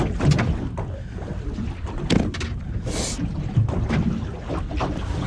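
Wind buffeting the microphone in a steady low rumble, with scattered knocks and rustles as a large samson fish is handled and laid on a measuring mat in an aluminium boat. A short hiss comes about three seconds in.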